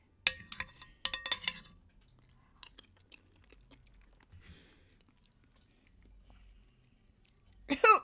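Metal spoon clinking against the plate and plastic Jell-O cups as spicy Jell-O is scooped, with soft chewing and mouth sounds in between. About 7.7 seconds in there is a short voiced reaction, like a groan or cough, to the heat of the sauce.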